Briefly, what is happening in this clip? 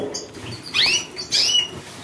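Canaries chirping and singing in short phrases: quick upward and downward sweeping notes and a fast trill of repeated notes, broken by short pauses, with a few light clicks.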